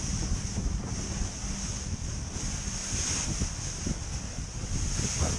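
Wind buffeting the microphone over the rush and splash of water along the hull of a small racing sailboat, a Mini 6.50, moving fast under gennaker.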